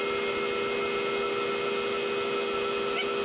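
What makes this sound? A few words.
air tool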